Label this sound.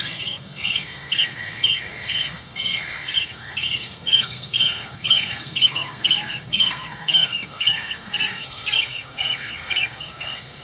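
bird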